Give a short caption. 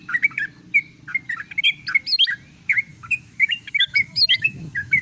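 Bird-lure recording of yellow-vented bulbuls combined with ruby-throated bulbuls.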